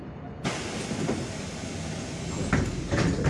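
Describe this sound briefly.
MAZ 105.465 diesel city bus heard from inside the cabin.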